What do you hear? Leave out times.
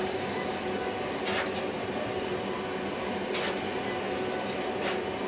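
HP Designjet 5000ps large-format inkjet printer running mid-print.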